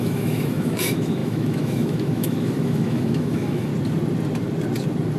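Steady low rumble inside the cabin of an Airbus A330 taxiing after landing: engines running at low power and the aircraft rolling, with a brief click just under a second in.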